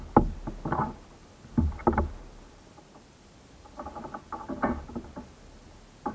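Irregular knocks and taps on a plastic sit-on-top kayak, in four short clusters of sharp clicks, from handling on board.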